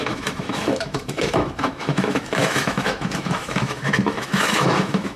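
Cardboard shipping box being cut and pulled open: irregular scraping, rustling and crackling of the cardboard, loudest about two and a half and four and a half seconds in.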